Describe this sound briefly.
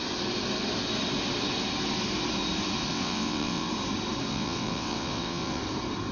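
Boeing 747 jumbo jet's four jet engines running at taxi power close by: a loud, steady jet roar with a high whine on top.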